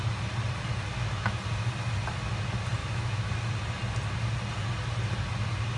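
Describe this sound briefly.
A steady mechanical hum with a low drone, like a kitchen fan or appliance running, with a few faint clicks of a wooden utensil against a stainless steel pan as pasta is tossed.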